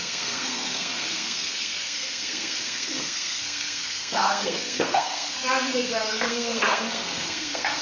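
Chicken pieces searing in butter in a frying pan, a steady sizzle.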